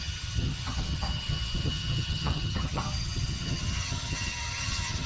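Electric angle grinder running steadily against a steel beam, a high motor whine over a low rumbling noise.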